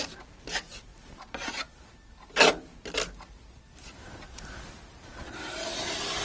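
Drywall knife scraping over FibaFuse drywall tape and joint compound on a wall seam. There are several short strokes, the loudest about two and a half seconds in, and then a longer drawn-out scrape near the end.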